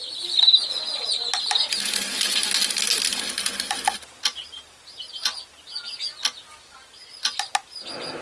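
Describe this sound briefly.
Avantek white noise machine playing its built-in sound tracks one after another through its speaker.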